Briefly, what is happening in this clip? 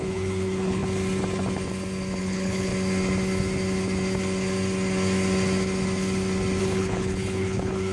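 1977 Johnson 55 hp two-stroke outboard running steadily with the boat under way at speed, holding one even pitch.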